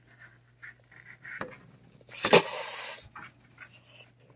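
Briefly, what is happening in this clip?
Defensive, angry cat hissing and growling at a gloved hand.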